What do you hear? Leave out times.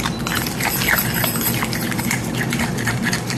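A metal fork stirring and mashing a wet mixture of ripe banana, oil and brown sugar in a glass bowl, with irregular light clicks and scrapes of the fork against the glass.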